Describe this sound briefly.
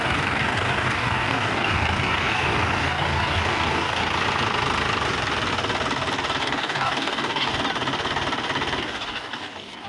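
Mahindra tractor diesel engines running.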